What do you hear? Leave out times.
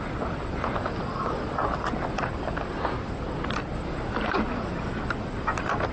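Spinning fishing reel being handled: a scattered run of short sharp clicks and knocks.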